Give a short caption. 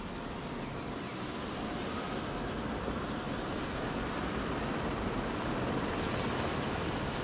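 Airbus EC135 air-rescue helicopter's twin turbine engines and rotor running up on the helipad.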